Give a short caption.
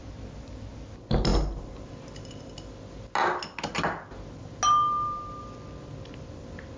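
A glass jar with a rubber-sealed glass lid being handled on a wooden table: a few knocks and clicks of glass being set down and the lid worked loose.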